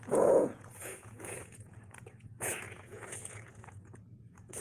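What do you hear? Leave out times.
A boy's mouth-made growls and roars for toy big cats in a fight.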